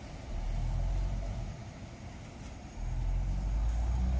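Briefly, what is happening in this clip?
Diesel locomotive engine rumbling as it moves slowly.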